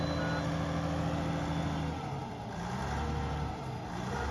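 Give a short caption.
Diesel engine of a truck-mounted mobile crane running under load while hoisting.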